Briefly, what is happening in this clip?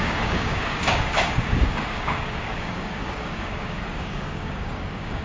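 A diesel multiple-unit passenger train passes close by, its engine running and its wheels clacking over the rail joints.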